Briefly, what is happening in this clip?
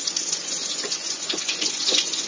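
Vegetable oil sizzling steadily in a frying pan around frying potato pirozhki, with fine crackling and a few louder pops.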